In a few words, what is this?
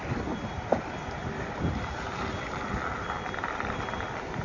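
reversing alarm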